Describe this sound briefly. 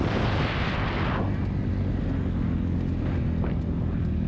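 Kawasaki KX250F four-stroke single-cylinder dirt bike engine running under load on a motocross track, its pitch rising and falling as it is ridden.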